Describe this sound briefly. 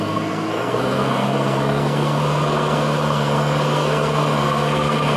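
JCB 3DX backhoe loader's diesel engine revving under load as its front bucket pushes soil, rising and falling.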